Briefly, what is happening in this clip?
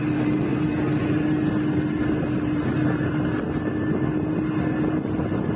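Bus engine running at speed with steady road and wind noise heard from inside the moving bus.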